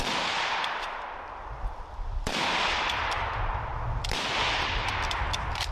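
.303 Lee Enfield bolt-action rifles firing in rapid succession: three loud shots about two seconds apart, with fainter sharp cracks between them, each shot trailing off in a long echo.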